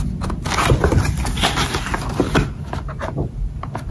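Soft rustling and crinkling of paper as the pages of a large book are turned and handled, with faint clicks and a few louder rustles in the first three seconds.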